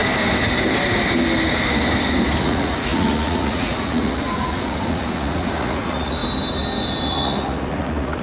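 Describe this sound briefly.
London Underground S7 Stock train running through the station, a steady rumble with high, drawn-out wheel squeal.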